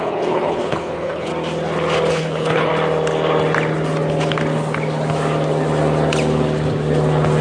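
A steady engine drone from a motor that is not in the picture, growing gradually louder, with a few sharp knocks of a ball being kicked, the loudest about three and a half seconds in.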